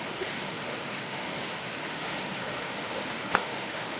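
Steady hiss like running water, with one sharp click about three and a half seconds in.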